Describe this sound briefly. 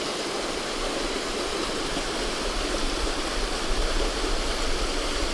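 Creek water rushing and splashing over a small rocky cascade into a pool.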